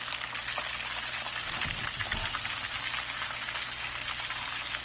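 Chicken pieces coated in crushed Hot Cheetos deep-frying in a pot of hot oil, the oil sizzling and crackling steadily. There is a brief low bump about two seconds in.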